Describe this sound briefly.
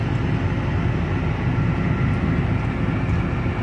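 Steady low rumble and hum of a car, heard from inside its cabin.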